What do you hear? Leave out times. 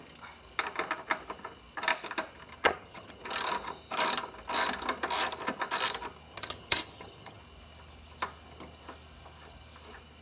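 Socket ratchet clicking in several bursts of rapid clicks as it unscrews the 14 mm rear-wheel bolt of a Honda HRX217 mower.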